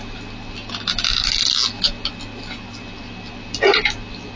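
Small cardboard box being opened by hand: light clicks of long fingernails on the cardboard, a scratchy rustle of the flap and packaging about a second in, and a short louder sound near the end.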